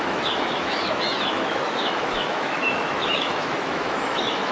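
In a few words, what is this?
waterfall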